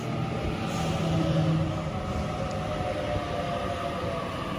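Sydney Trains Waratah Series 2 (B set) electric train pulling into the platform as it slows to stop. Its motors whine in several steady tones that drift slightly down in pitch, over a rumble of wheels on rail.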